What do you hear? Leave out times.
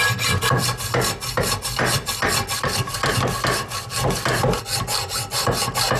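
Hand hacksaw cutting through an aluminium plate held in a bench vise: rapid rasping strokes with a steady ringing tone over them.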